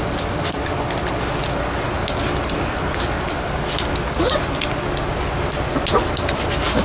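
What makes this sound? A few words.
puppy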